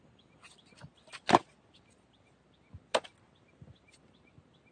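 A few short, sharp knocks of freshly cut bamboo shoots being put into a woven bamboo basket and striking each other, the loudest about one and a half seconds in and another about three seconds in.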